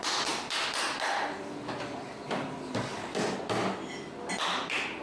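Hands slapping and drumming on a plastic high chair tray: about a dozen sharp, irregular taps, in quick runs with short pauses between.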